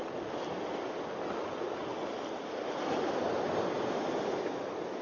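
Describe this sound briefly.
Sea surf washing and churning against the rocks at the foot of the ledge.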